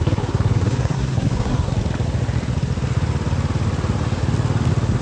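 Motorcycle engine running steadily with a fast, even putter, heard from the rider's seat.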